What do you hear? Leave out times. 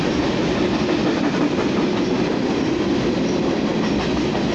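Norfolk Southern freight train rolling past close by.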